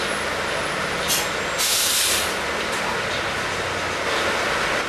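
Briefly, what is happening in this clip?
Volvo Olympian double-decker bus idling, heard from inside.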